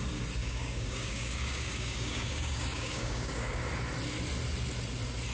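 Pressure washer running steadily, its motor and pump giving a low hum, while the water jet hisses against the fins of an air-conditioner evaporator coil.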